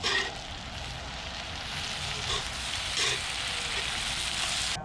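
Meat sizzling as it sears over high heat, its fat rendering, with a couple of brief louder spits. The sizzle cuts off abruptly about four and a half seconds in.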